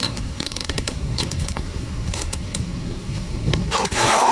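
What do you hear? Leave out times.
Wind rumbling on the microphone.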